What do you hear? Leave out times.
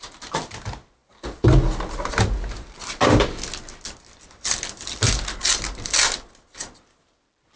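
Foil trading-card packs and a cardboard hobby box being handled and torn open: crinkling and ripping of foil wrappers with a few dull thumps of the box.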